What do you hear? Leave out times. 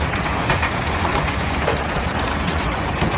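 Steady hiss of the fishing boat's water sprayers raining onto the sea surface, over a low steady rumble of the boat's engine, with a few faint taps.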